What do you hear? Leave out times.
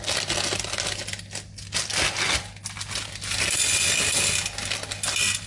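Plastic packaging crinkling and tearing in irregular bursts as it is pulled off by hand and a small bag is opened.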